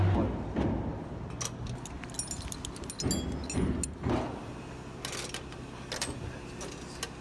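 Light metal clinking and jingling from a fall-protection harness's buckles and D-ring being handled, over a steady background rumble.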